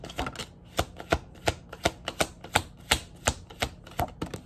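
Tarot cards being shuffled overhand: packets of cards tapping down onto the held deck in a steady rhythm of about three sharp taps a second.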